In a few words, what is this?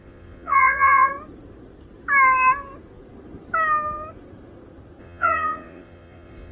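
cat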